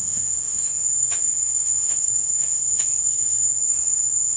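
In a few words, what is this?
insects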